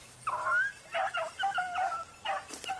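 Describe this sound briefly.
Rabbit-hunting hounds giving voice on a rabbit's track, a run of short yelping bays one after another.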